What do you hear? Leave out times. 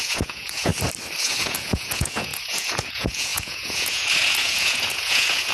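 Footsteps through grass with small sharp clicks.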